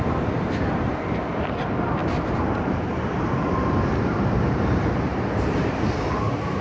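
Steady low rumbling outdoor noise with no single clear source and no speech.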